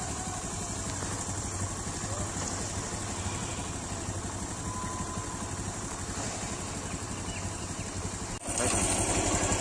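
An engine running steadily with an even low rumble, like a motorcycle idling. It drops out for an instant near the end and comes back louder.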